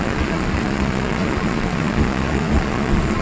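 Steady, even hiss and hum of room background noise with no distinct events.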